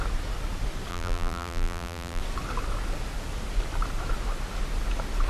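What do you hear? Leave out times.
Canoe being paddled: water swishing and trickling around the paddle and hull in short, irregular splashes, over a steady low rumble.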